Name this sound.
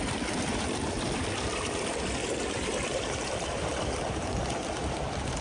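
running water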